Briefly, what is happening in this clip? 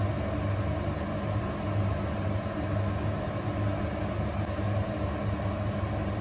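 A steady electric hum from a running appliance or motor.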